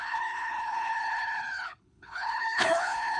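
Screaming Goat novelty toy set off twice: two long, steady-pitched goat screams of about two seconds each, with a short break between them.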